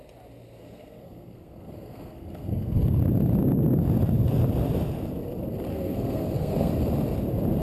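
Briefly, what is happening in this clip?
Wind buffeting the microphone of an action camera carried by a skier moving fast downhill.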